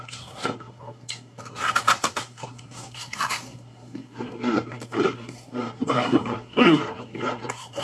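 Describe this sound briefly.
Close-miked chewing of a mouthful of shaved ice, a dense run of irregular crisp crunches with a few short pauses.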